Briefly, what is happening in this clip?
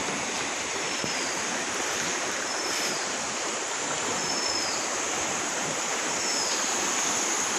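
Swollen, muddy floodwater rushing steadily in a river over its banks.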